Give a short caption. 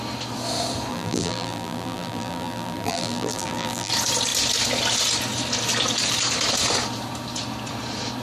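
Stainless-steel cooking pot being handled.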